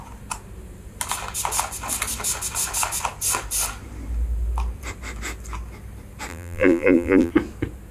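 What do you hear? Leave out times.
A cockatiel bathing in a shallow plastic tub, beating its wings in the water.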